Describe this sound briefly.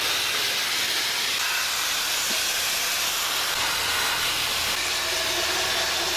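Pressure-pot sandblaster firing Black Beauty coal-slag grit through its nozzle onto a flanged metal pipe: a steady, loud hiss of compressed air and abrasive.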